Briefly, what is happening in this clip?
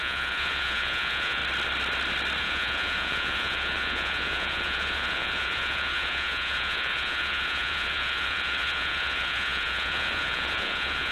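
Multiplex Funcopter RC helicopter in flight, heard up close from its onboard camera: the electric motor and rotor make a steady whine with high held tones over a constant rush of rotor and wind noise.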